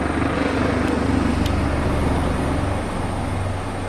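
A helicopter overhead, its rotor making a steady low drone with fast, even beating, a little quieter near the end.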